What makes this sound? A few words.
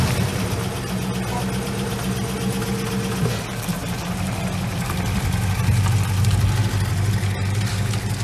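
car engine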